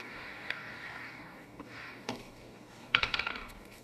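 Potting mix being added to a plant pot by hand: soft rustling of the mix, a knock about two seconds in, then a quick rattle of sharp clicks about three seconds in.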